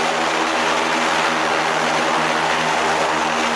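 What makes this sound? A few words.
propeller aircraft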